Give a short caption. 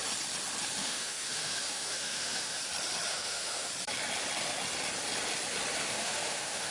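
Bandsaw running and cutting a curve through a thick softwood panel.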